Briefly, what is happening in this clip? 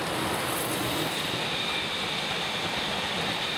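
Electric freight train passing close by: a red electric locomotive hauling a rake of white Euro Cargo Rail Traxx locomotives.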